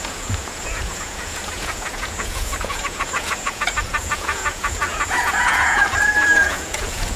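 Domestic chickens: a quick, even run of clucks about two seconds in, then a rooster crowing once for about a second and a half.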